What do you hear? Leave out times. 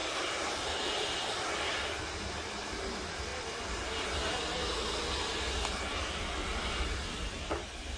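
Handheld hair dryer blowing a steady rush of air onto a freshly dyed beard. Its level shifts as it is moved about.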